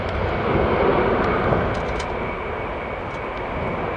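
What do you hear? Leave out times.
Ilyushin Il-76TD's four jet engines running steadily at low power on the ground.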